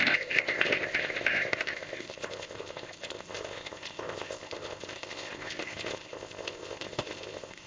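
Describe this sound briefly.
Underwater noise recorded inside a camera housing: steady crackling and bubbling water sound.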